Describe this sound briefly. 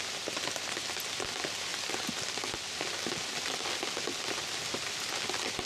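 Steady rain falling.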